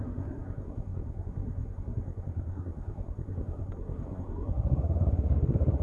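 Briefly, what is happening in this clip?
Honda CB500F's parallel-twin engine running at low town speed with a steady pulsing note.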